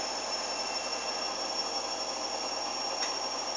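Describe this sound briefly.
Hoover front-loading washing machine spinning: a steady motor and drum noise with a high whine that slowly rises in pitch as the drum speeds up. A few sharp clicks stand out.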